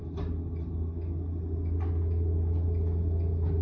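Compact tractor engine running steadily, a low hum heard through window glass that grows slowly louder as the tractor pushes snow toward the house, with a few faint ticks.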